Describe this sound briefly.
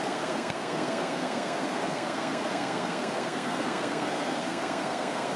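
Whitewater rapids of a fast, rocky mountain river: a steady, even rush of water over stones.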